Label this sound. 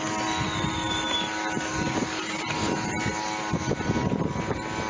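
leaf blower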